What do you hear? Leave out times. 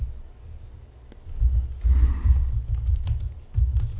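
Typing on a computer keyboard in irregular bursts of keystrokes, with a low thudding under the clicks.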